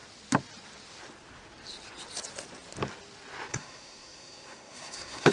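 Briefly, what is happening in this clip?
Large kitchen knife cutting up a raw whole chicken on a wooden cutting board: scattered sharp knocks and cracks as the blade goes through the joints and strikes the board, with quieter handling of the meat in between.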